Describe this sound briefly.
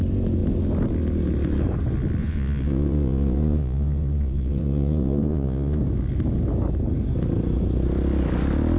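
Motocross dirt bike engine revving up and falling back again and again as it is ridden hard around a dirt track.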